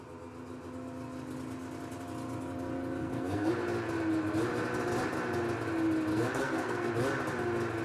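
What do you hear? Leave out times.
Snowmobile engine started on the stand.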